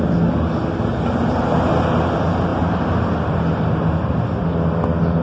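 Formation of aircraft passing overhead: a steady engine drone with a low hum, mixed with a rushing noise.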